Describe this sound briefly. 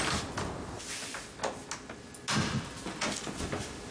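A door being handled and shut: light clicks and knocks.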